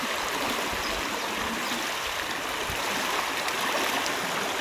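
Steady rushing of a flooded, overflowing creek: fast muddy floodwater pouring past in a continuous noise.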